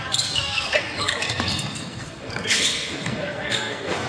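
Basketball being dribbled on a hardwood gym floor, with short high sneaker squeaks and indistinct shouts from players during play.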